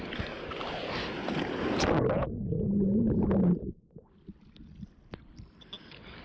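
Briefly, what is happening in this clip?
Whitewater rushing and splashing over a bodyboard-mounted action camera.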